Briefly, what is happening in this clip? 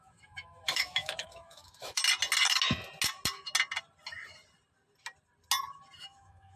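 Ratcheting wrench clicking in a steady run of sharp ticks as it undoes the bolts of a car's clutch pressure plate.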